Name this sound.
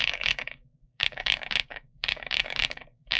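mechanical keyboard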